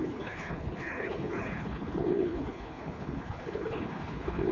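Feral pigeon cooing, a short low coo repeated about once a second.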